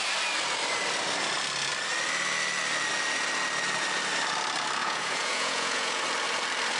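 Corded electric jigsaw sawing through a wooden beam, its motor running with a steady whine.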